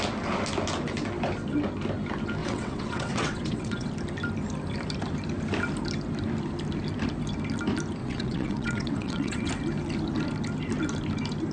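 Electric pet drinking fountain running, its water trickling from the spouts and dripping into the bowl in faint irregular drips over a steady low hum.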